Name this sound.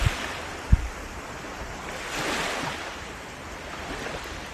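ocean waves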